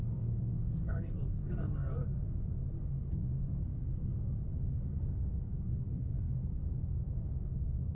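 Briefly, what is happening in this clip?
A 1939 Plymouth street rod's engine and road noise heard from inside the cabin while cruising on the highway: a loud, steady low drone.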